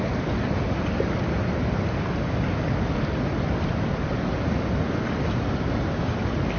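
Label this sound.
rushing water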